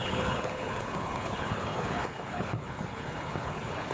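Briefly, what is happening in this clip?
Distant aerial fireworks going off over a city: a steady, dense din of many explosions with a few sharper bangs standing out.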